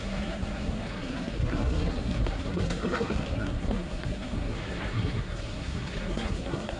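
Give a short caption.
Mountain bike being ridden along a trail: wind rumbling on the microphone over tyre noise, with scattered clicks and rattles from the bike.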